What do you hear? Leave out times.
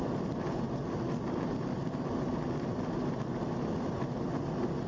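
Steady cabin noise of an Airbus A330-300 climbing at high altitude: engine and airflow noise heard inside the cabin at a window seat, a dense low rushing hum that does not change.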